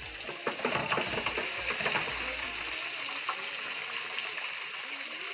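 Floured fish fillets deep-frying in a countertop deep fryer, the oil bubbling and sizzling steadily. In the first few seconds it is mixed with several clicks and knocks.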